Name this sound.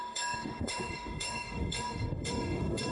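level-crossing bell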